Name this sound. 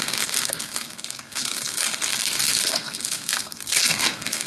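plastic wrapper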